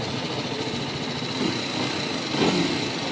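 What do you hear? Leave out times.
TVS Apache RR 310's 313 cc single-cylinder engine idling, with two quick throttle blips.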